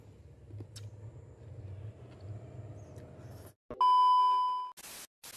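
Colour-bar test-card beep: a steady high tone lasting about a second, starting about three and a half seconds in and fading at its end, followed by two short bursts of TV-static hiss. Before it there is only a faint low hum with a few small clicks.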